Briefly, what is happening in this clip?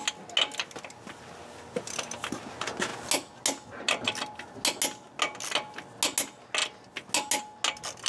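Torque wrench tightening a truck's lug nuts to 140 foot-pounds: sharp metallic clicks, often in close pairs, repeating lug after lug.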